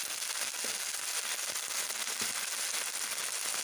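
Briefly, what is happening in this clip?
Battered shrimp, mussels and squid sizzling steadily as they fry in oil in a non-stick pan.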